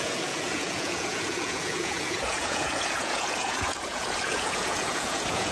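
Mountain stream rushing steadily, with a single sharp click about three and a half seconds in.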